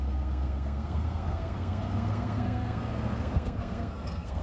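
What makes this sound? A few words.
diesel engine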